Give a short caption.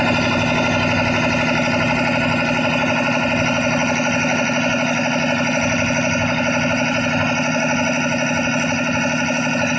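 5 hp tank-mounted air compressor running steadily, its pump compressing air into the tank.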